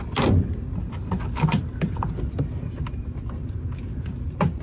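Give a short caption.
Scattered clicks and knocks of hand tools and a plastic coolant overflow tank being handled and seated.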